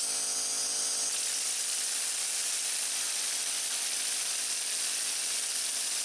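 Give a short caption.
3D-printed two-rotor rotary air engine driven by compressed air.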